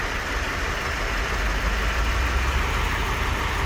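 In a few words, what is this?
dump truck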